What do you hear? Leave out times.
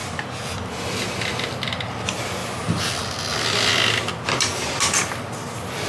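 Metal putty knife scraping across a plasterboard ceiling joint where the paper tape has lifted, in irregular repeated strokes.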